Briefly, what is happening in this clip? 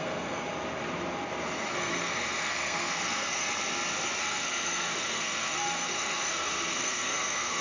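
Handheld grinder grinding metal, throwing sparks.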